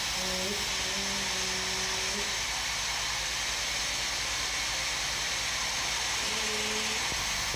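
Steady hiss of compressed air escaping from under an air-film transporter's air bearings as it floats a heavy cable drum, with a faint low hum twice.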